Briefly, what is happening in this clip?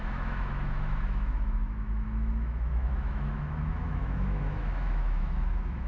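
A car driving on city streets: a steady low road and engine rumble with swelling tyre and traffic noise.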